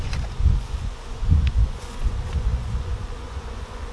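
Honeybees buzzing steadily around open hives in an apiary, over a louder low rumble.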